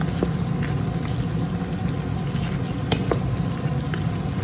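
Pork menudo simmering in a stainless steel pan with frozen bell pepper pieces just added: a steady sizzle with scattered small pops and clicks, over a low steady hum.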